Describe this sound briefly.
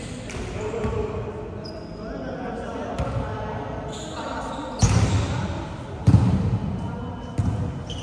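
Volleyball being struck by hands and forearms during a rally, a series of sharp slaps and thuds that echo in a large gym hall, amid players' shouts and calls.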